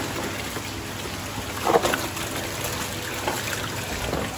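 Water splashing and sloshing as a plastic seat shell is dipped and swished in shallow standing water on a floor, with a louder splash about two seconds in.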